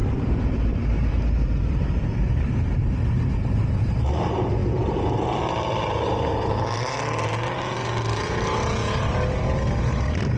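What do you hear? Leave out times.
Cars driving past one after another as they pull out of a lot, their engines revving with the pitch rising as they accelerate away.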